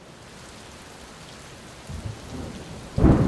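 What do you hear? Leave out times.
Rain and thunder.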